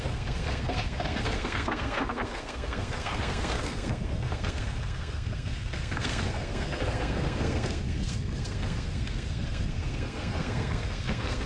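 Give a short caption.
Wind buffeting a camera microphone while riding a full-suspension mountain bike down a trail. There is a steady low rumble from tyres and ground, with occasional knocks and rattles from the bike over bumps.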